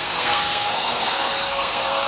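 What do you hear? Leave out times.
Electric angle grinder grinding a steel frame, its motor whine running steadily under a grinding hiss.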